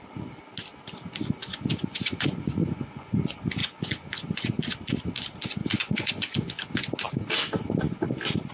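Tarot cards being shuffled by hand: a quick run of sharp card clicks and slaps, several a second, starting about half a second in, with one louder slap about three-quarters of the way through.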